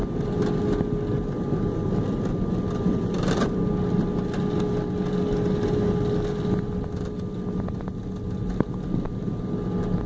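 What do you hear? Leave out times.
Jet airliner cabin noise during the landing rollout.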